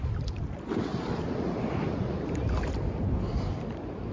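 Ocean surf sloshing around the swimmer as swells pass, close to the microphone at the water's surface, with wind rumbling on the microphone. A sharp splash about a second in.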